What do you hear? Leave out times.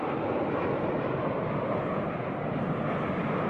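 Aermacchi MB-339 jet trainers flying past in formation, their Rolls-Royce Viper turbojets making a loud, steady jet noise.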